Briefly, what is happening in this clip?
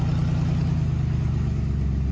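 Small-block Chevrolet V8 in a lifted Toyota pickup, running loud through glass-pack and cherry-bomb mufflers as the truck is driven out under power.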